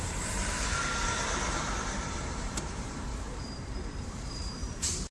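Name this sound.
car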